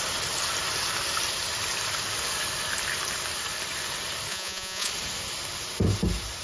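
Snail curry sizzling in a hot steel kadai with a steady hiss as a stream of water is poured in. Near the end come two loud knocks close together.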